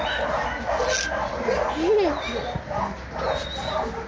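A dog vocalizing, with its loudest short call about two seconds in, among people's voices.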